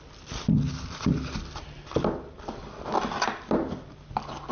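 Cardboard boxes handled on a tabletop: several sharp knocks with light scraping in between, as a small accessory box is lifted out of a long cardboard packing box.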